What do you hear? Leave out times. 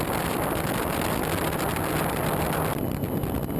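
Steady rush of wind over a camera mounted on a model glider during an aerotow climb, with the steady hum of the towplane's motor and propeller underneath.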